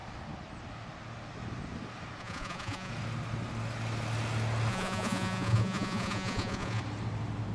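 Jet airliner engines, a steady low hum under a broad rush that swells to its loudest about midway through and then eases off.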